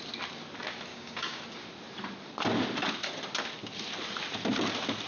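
Black plastic bag crinkling as cold halibut fillets are tipped out of it, with two heavier thumps as they drop into a plastic tote, one about halfway through and one near the end.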